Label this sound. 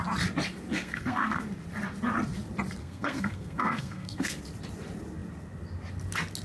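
dog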